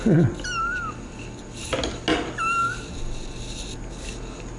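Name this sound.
kitten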